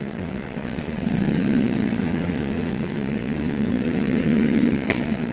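An engine's steady low hum, growing louder about a second in and holding, with a short click near the end.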